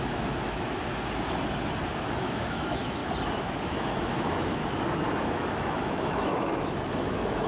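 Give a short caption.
Steady roar of airport ambience: jet engines of taxiing airliners heard at a distance.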